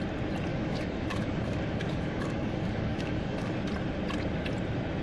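A dog lapping water from a bowl: quick wet clicks about three a second, stopping near the end. Under it is the steady low rumble of the car idling.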